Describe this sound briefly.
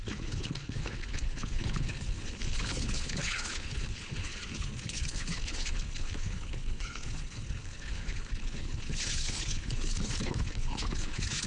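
Mountain bike rolling down a rocky dirt trail: tyres crunching over loose stones and the bike rattling with many small knocks.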